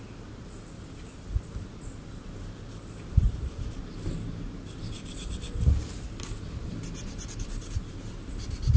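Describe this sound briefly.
Graphite pencil shading on a paper Zentangle tile: repeated short, scratchy strokes in quick bursts, with a few low bumps in between.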